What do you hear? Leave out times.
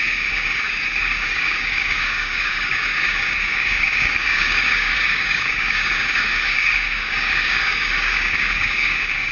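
Wind rushing over the microphone of a camera mounted on a moving adventure motorcycle, with the motorcycle's engine running low underneath.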